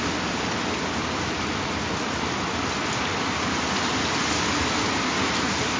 Soundscapes > Nature
AMB RAIN WIND BAD WEATHER kengwai cct
Bad weather recorded on my doorstep (21/01/21 at 22h55). Recorded by two LOM MicroUsi and a Sound Devices Mixpre6
SOUNDSCAPE, WEATHER, RAIN, AMBIENT, FIELD, WIND